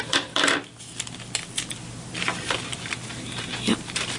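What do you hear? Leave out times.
Hands handling cardstock, paper clips and tape.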